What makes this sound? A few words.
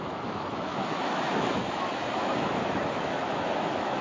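ocean surf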